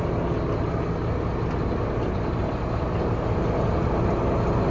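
The 2007 Mack dump truck's diesel engine idling steadily, a constant low drone.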